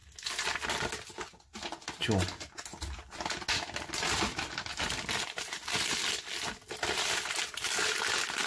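A zip-top plastic freezer bag crinkling as it is handled and pulled open, with frozen chicken thighs being taken out of it. The rustling comes in repeated bursts, loudest about a second before the end.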